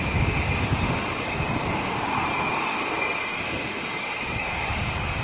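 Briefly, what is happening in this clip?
Jet engines running with a steady high whine over a rushing roar that swells and fades a few times.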